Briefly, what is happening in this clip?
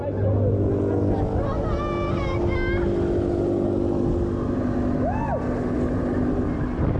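Wind rushing over the microphone and a steady hum aboard a Mondial Turbine fairground ride in motion, with riders' high cries.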